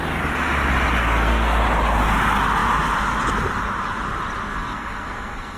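A road vehicle passing by: a low rumble and a hiss of tyre noise swell to a peak about one and a half seconds in, then slowly fade away.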